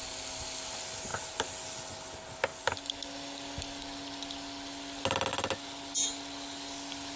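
Linguine sizzling faintly in a non-stick frying pan as it is stirred, with sharp clicks of the wooden spatula and spoon against the pan and a ceramic bowl. About five seconds in comes the loudest sound: a quick rattle of about ten taps as the spoon knocks the zucchini cream out of the bowl, followed by one more sharp tap.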